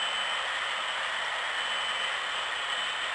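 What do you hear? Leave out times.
Metal wheels of HO scale model autorack cars rolling over the track, a steady light rushing clatter with a faint high whir running through it.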